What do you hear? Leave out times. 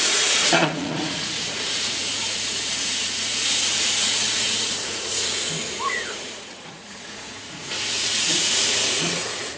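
Narrow-gauge steam locomotive venting steam.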